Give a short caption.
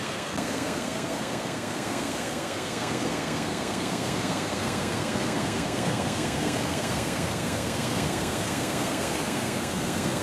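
Heavy storm surf breaking along the shore: a steady, unbroken rush of noise from many large waves at once.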